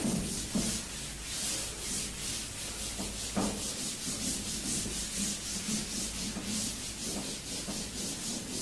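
Cloth wiping a chalkboard: faint, rhythmic swishing strokes, about two a second, with a few soft knocks against the board, the loudest about three seconds in.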